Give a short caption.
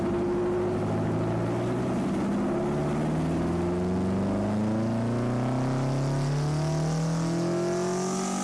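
Toyota 4A-GE twin-cam four-cylinder engine running, heard at its open throttle body.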